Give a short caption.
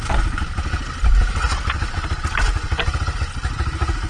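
Single-cylinder four-stroke trail motorcycle engine running at low speed on a slippery, rooty dirt track, with scattered knocks and clatter from the bike jolting over roots and rocks.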